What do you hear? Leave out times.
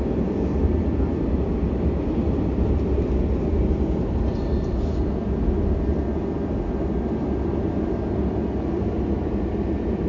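Helsinki city tram running along its tracks, heard from inside at the front: a steady low rumble of wheels on rails and the running gear.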